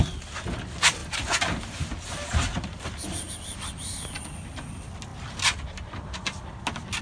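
Puppies moving about inside wire dog crates, with scattered light clicks and knocks.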